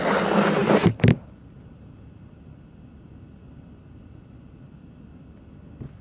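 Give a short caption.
Handling noise of a smartphone in the hand.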